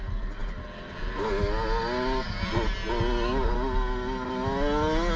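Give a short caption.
Kawasaki KX65's two-stroke single-cylinder engine ridden flat out.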